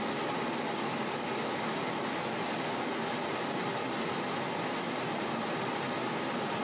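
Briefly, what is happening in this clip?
Steady whir and hiss of running machinery in a 35mm film projection booth, from the film platters and the booth's ventilation.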